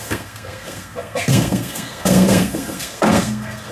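Cardboard boxes of trading cards being handled and set down on a table: three sharp knocks and scuffs, about a second apart.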